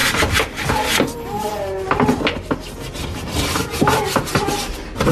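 Stiff plastic scrub brush scrubbing the plastic filter housing and floor of a dishwasher tub, in a series of irregular scraping strokes, loudest near the end, working loose built-up grime.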